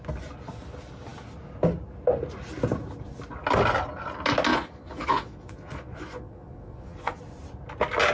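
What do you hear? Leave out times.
Thermostat packaging being handled on a wooden table: scattered clicks and knocks as the box insert is lifted and small metal mounting screws rattle and are set down, with some light rubbing.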